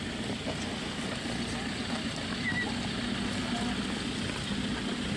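Steady low hum of an idling game-drive vehicle engine, with scattered faint crunches and tearing from spotted hyenas feeding on a giraffe carcass.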